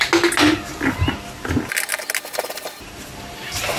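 Small clicks and rustling of a plastic sensor cap and its wires being handled and fitted onto a plastic coolant expansion tank, with several sharp clicks in the first couple of seconds and then a brief pause.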